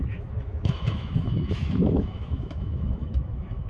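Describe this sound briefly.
Players shouting across a football pitch over a steady low rumble.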